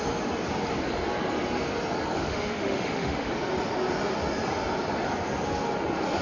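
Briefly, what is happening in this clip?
Steady din of a crowd of shoppers in a large domed hall: many indistinct voices merging into one continuous noise.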